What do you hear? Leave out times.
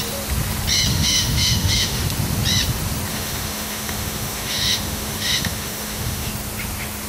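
Hyacinth macaws giving short calls.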